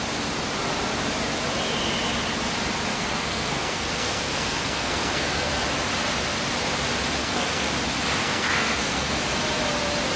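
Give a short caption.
Steady, even rushing noise with a faint low hum beneath it.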